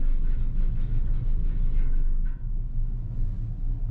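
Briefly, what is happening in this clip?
Inside a 2006 Doppelmayr gondola cabin in motion: a steady low hum and rumble, broken by sharp clunks from the cabin's grip and carriage running through the station and over the line's sheaves.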